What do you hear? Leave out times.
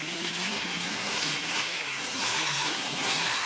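Motocross dirt bike engines racing round a dirt track, several at once, their pitch rising and falling as the riders open and close the throttle.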